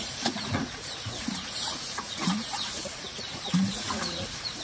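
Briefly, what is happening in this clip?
Chickens clucking now and then, with a fast, high chirping running over them.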